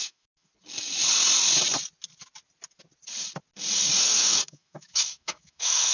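Screws being driven into the corners of a wooden hive frame with a cordless drill-driver: three short rasping bursts, about a second each, near the start, the middle and the end, with a few small clicks between them.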